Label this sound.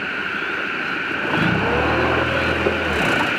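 outboard motor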